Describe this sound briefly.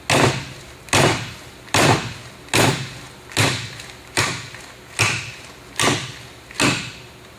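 An avionics display unit's case used as a hammer, striking a nail and driving it into a wooden beam.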